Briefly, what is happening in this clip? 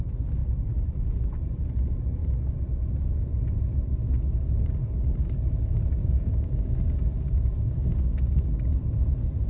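Car driving slowly over a rough unpaved road: a steady low rumble of tyres and engine.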